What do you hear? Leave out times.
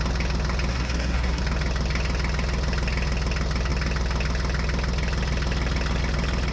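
A mini tractor's engine running steadily with a low, even, pitched hum.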